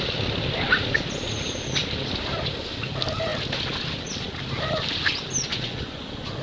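Scattered short animal calls, some high thin whistles and chirps and some short lower clucking notes every second or two, over a steady low rumble.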